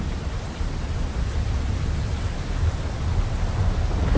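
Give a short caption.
Steady heavy rain with thunder.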